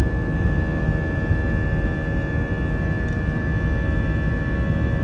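Airbus A319's IAE V2500 turbofan engines heard from inside the cabin at low power: the 'engine symphony', a steady cluster of droning tones over a deep rumble.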